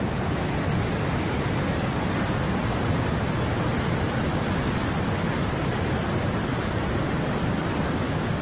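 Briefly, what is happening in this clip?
Swat River white water rushing over and between large boulders in rapids: a loud, steady, unbroken rush of water.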